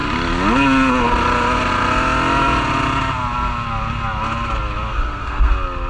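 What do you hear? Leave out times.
Off-road vehicle engine running hard during a ride, revving up and down again and again, with a steady low rumble underneath.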